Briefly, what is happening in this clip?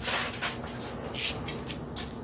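Rustling and handling noises with a few short clicks and knocks, over a steady low hum.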